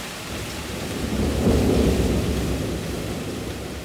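Rain falling steadily with a low roll of thunder that builds about a second in, peaks near the middle and fades away.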